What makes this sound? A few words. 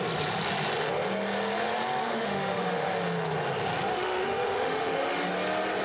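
car engine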